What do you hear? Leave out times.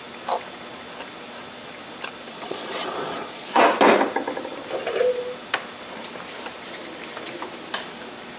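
Handling noise at a wooden workbench as a carving knife is put down and a woodburning pen picked up.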